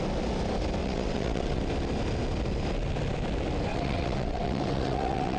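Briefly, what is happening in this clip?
Go-kart engine running loud at speed through the corners.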